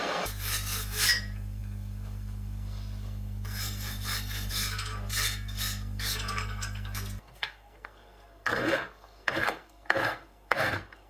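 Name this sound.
file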